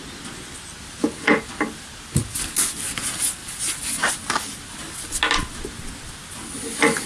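Scattered light clicks and knocks of small wooden parts and a plastic glue bottle being handled on a wooden board, the sharpest about one and a half and three seconds in.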